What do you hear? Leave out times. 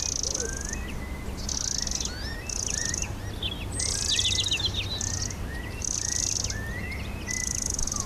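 Wild songbirds chirping and twittering, many short overlapping calls.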